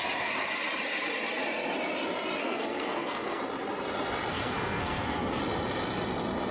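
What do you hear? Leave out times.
A MiG-21 jet fighter flying past, its single turbojet engine giving loud, steady jet noise that holds throughout.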